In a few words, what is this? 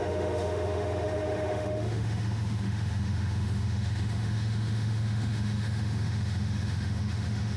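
diesel locomotive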